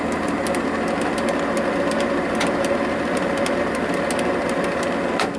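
MX210 mini lathe running steadily, spinning a six-jaw chuck, a steady hum with a faint rapid ticking. It stops with a click near the end.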